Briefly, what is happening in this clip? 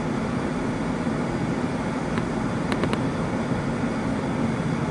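Steady engine and road noise heard from inside a moving minivan.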